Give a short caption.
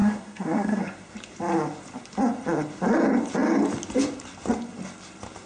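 19-day-old Australian Kelpie puppies play-growling as they wrestle.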